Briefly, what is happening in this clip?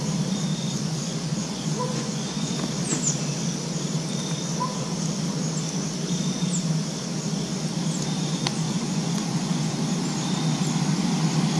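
Breath rushing through a long fire-blowing tube into campfire coals.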